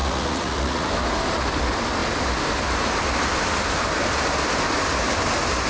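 Steady wash of sea surf breaking on a rocky reef, with wind rumbling on the microphone.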